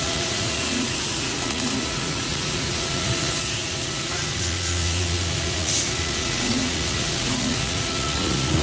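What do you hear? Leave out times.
MIG welding on a steel-tube frame: a continuous crackling hiss with a low hum.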